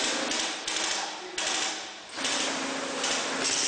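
Airsoft electric guns firing full-auto: a fast mechanical clatter in several bursts, with short gaps between them.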